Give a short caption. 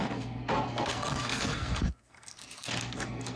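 Things being handled and shifted about in a wooden desk drawer full of computer parts and cables: scattered clicks and knocks with rustling, over a faint steady hum.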